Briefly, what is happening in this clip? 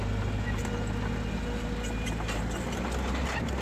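Heavy diesel earthmoving machinery running, with a steady low engine note.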